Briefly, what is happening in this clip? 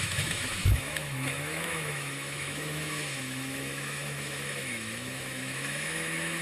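Yamaha SuperJet stand-up jet ski under way. Rushing, splashing water and a few knocks come first.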